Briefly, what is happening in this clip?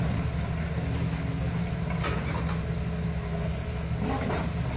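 Diesel engines of tracked hydraulic excavators running steadily under load as they dig and shift rubble and rock.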